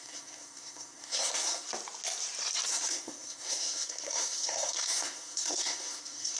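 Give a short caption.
A Rottweiler chewing and tearing at a raw lamb shank.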